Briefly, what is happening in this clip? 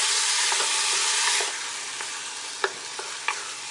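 Chicken in tomato burrito sauce sizzling in a small saucepan over a gas burner.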